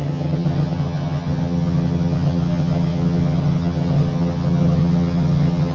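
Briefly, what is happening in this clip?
Small aircraft in flight, heard from inside the cabin: a loud, steady low engine drone over an even rush of noise.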